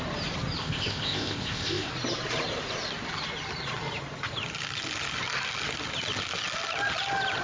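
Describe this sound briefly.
A brood of yellow ducklings peeping over and over in many short high calls while they peck at feed in a plastic tub.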